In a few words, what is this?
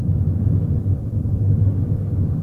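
room tone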